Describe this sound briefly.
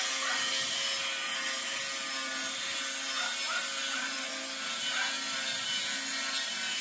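Steady machine drone made of several stacked tones, running at an even level throughout, like a motor or power tool.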